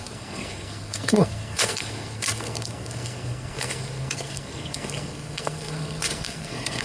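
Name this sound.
footsteps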